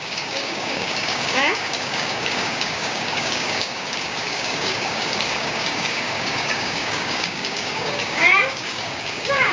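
Steady rain falling on a wet concrete yard and trees, an even hiss.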